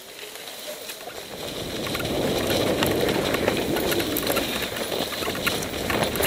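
Mountain bike tyres rolling over dry leaf litter on a forest trail, a rough crackling rustle with small clicks and rattles from the bike. It grows louder about one and a half seconds in.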